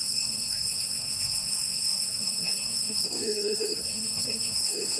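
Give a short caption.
A steady chorus of night insects.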